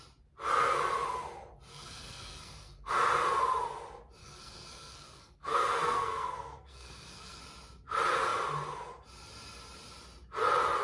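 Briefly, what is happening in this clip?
A person breathing deeply and audibly in a paced breathing exercise.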